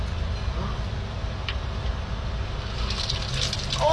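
Steady low rumble of a car engine idling, with a short hissing splash near the end as an iced drink is poured out.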